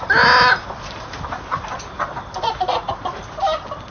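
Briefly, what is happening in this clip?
Male Sri Lanka junglefowl calling.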